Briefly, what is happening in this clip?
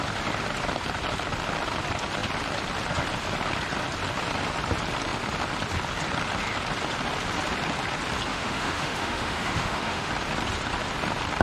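Steady rain falling, an even hiss of drops.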